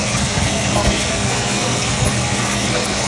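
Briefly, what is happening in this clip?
Heavy rain falling steadily, an even hiss with a few soft taps, over a steady low hum.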